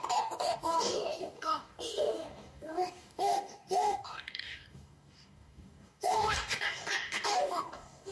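A baby laughing in quick runs of high-pitched giggles as it is bounced in a bouncer seat. The laughter stops about four and a half seconds in, then breaks out again about a second and a half later.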